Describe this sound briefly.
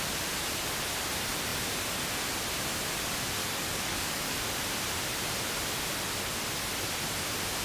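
Steady FM static hiss from a Blaupunkt car radio tuned to 91.1 MHz with no signal: the relay transmitter has been knocked off the air by lightning.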